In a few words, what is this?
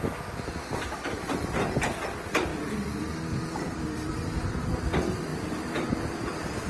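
vehicle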